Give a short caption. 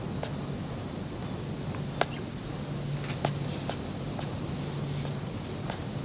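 Crickets trilling steadily, with scattered faint sharp clicks and a faint low hum that comes and goes.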